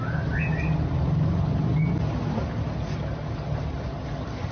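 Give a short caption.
Water and koi sloshing out of a plastic bag into a plastic basin, with the bag rustling, over a steady trickle of water.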